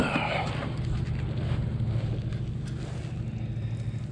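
Steady low electric hum of a Motorguide Xi3 bow-mounted trolling motor holding the kayak in place, with water splashing in the first second as a bass is scooped into a landing net.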